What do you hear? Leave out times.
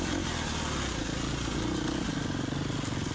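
Dirt bike engine running loud and close on the bike carrying the camera, its revs rising and falling continuously as it is ridden over rough trail.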